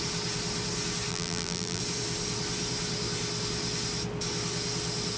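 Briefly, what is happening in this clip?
Blast cabinet gun spraying crushed-glass grit onto the aluminium-magnesium parts of a Gast rotary vane aerator.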